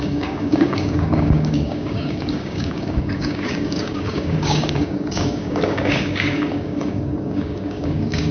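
Two baby macaques chewing and nibbling small pieces of food, faint irregular crunching and mouth clicks.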